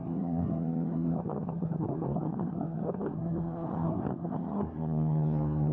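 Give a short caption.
An engine running steadily with a humming drone that shifts pitch a few times, with wind buffeting the microphone.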